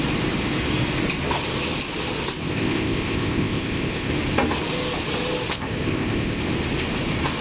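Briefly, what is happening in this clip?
Automatic spray-painting machine running with a steady mechanical hum, its spray guns hissing, the hiss cutting in and out several times. A few light knocks.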